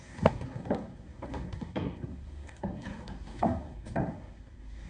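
A handful of irregular light knocks and thuds, about six spread over a few seconds, against a low background noise.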